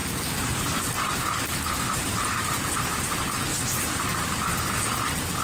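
Rain falling steadily, with a faint animal call repeating on and off in short bursts.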